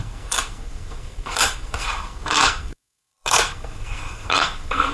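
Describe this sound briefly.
Small Meccano metal parts (strips, brackets, nuts and bolts.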